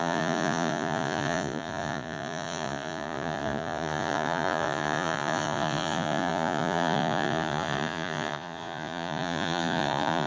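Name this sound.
aircraft engine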